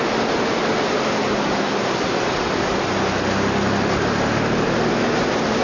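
River water rushing over shallow rapids, a steady, even rush.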